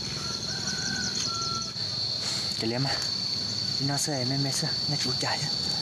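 Steady, high-pitched drone of insects, crickets or cicadas, with a few faint short chirps in the first two seconds. A man's voice cuts in briefly about three seconds in and again from about four seconds.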